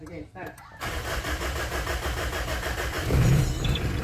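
Mitsubishi Pajero's 4M40 2.8-litre turbodiesel engine cranking and catching about a second in, then running steadily. It starts quickly on its four new glow plugs, which replaced a set that had all burnt out and were causing hard starting.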